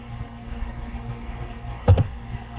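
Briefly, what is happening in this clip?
Keystrokes on a computer keyboard, typed a few at a time with pauses between, over a low steady hum.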